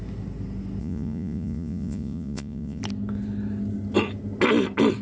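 A steady low hum runs under everything, with a couple of light clicks about two and a half seconds in. Near the end come three short vocal sounds from a person, not words.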